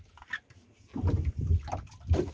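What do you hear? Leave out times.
Small waves lapping and slapping irregularly against the hull of a small fibreglass boat drifting with its outboard off.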